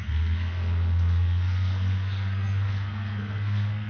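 A motor vehicle's engine, a low steady rumble that comes in suddenly, is loudest in the first half and eases off near the end, as of a vehicle passing close by.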